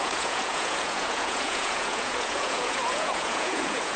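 River water running steadily, a constant rushing with no breaks.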